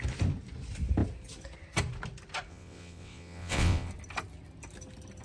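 Knocks and thumps from a handheld phone being carried out of the house, with keys jangling; the loudest thump comes about four seconds in.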